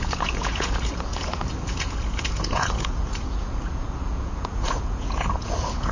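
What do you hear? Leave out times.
French Bulldog wading and pawing in a shallow rainwater puddle on grass: water sloshing and splattering in irregular small splashes.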